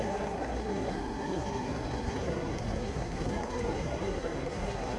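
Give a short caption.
Go-kart motor running hard through a lap.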